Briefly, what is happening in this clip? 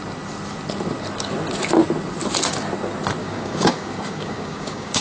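Handling noise from a craft desk.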